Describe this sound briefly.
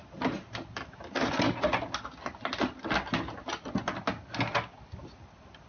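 Irregular clicks, knocks and rattles of hard plastic and metal parts being handled as the motor and cord-reel assembly of an Electrolux Epic 6500 canister vacuum is fitted back into its plastic housing. The clicks come in clusters.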